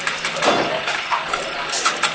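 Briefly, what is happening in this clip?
Small drill bit in a collet-chuck drilling machine boring through a steel blank held in a vise, with a steady motor hum.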